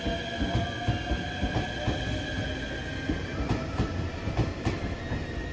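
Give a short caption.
JR Shikoku 8000 series limited-express electric train pulling out along the platform.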